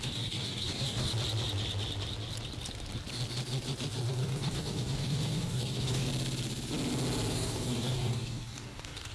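A loud, steady low droning hum with a hissing high edge, engine-like in character. About six and a half seconds in, a rising pitched tone briefly joins it.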